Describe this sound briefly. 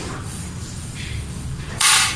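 Single-phase residual-current circuit breaker (RCCB) clicking as it is worked by hand. There are a few light clicks.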